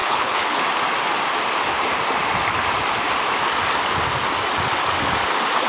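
Shallow river rushing over cobbles and small rapids, a steady rushing hiss of water.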